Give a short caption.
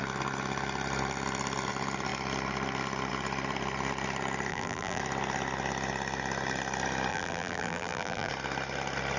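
Massey Ferguson 185 tractor's four-cylinder diesel engine running steadily under load while it drags a rotavator through a flooded paddy field.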